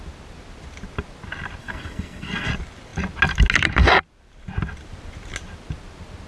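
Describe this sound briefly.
Handling noise on a handheld camera: faint rubbing and clicks.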